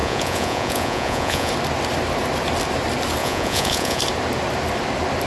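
Steady low hum and hiss, with a few faint soft clicks and crackles as a plastic spoon digs a tomato seedling out of its coco coir cell.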